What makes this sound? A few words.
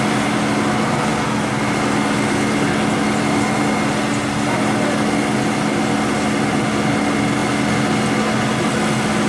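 truck engine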